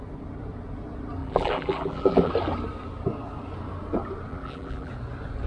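Wooden paddle strokes in water from a small wooden canoe: splashes and short knocks of the paddle against the hull, several scattered through the middle and a louder one near the end, over a steady low rumble.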